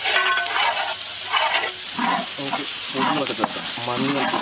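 Onions frying and sizzling in oil in a large, wide cooking pan, stirred and scraped with a long metal ladle.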